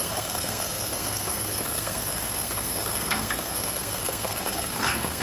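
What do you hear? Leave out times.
Old Coleman liquid-fuel two-burner camp stove running with both burners lit, giving a steady hiss, with rain falling around it.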